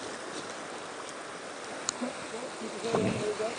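Steady rushing of a shallow, fast-flowing river running over gravel. Near the end, a hooked steelhead splashes at the surface, with a faint voice.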